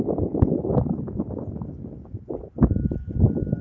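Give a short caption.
Wind buffeting a phone microphone: loud, irregular rumbling gusts with many short knocks.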